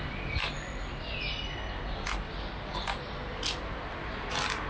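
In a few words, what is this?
footsteps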